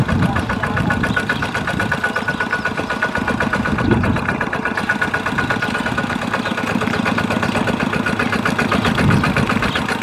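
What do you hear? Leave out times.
Single-cylinder diesel engine of a two-wheel walking tractor running steadily under load, pulling a loaded trailer through deep paddy mud.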